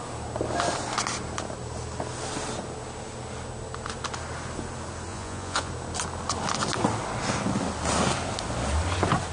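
Scattered clicks and rustles of a handheld camera being moved about inside an SUV's cabin, over a steady low hum.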